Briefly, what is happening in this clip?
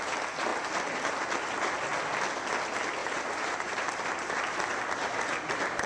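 A small crowd clapping steadily.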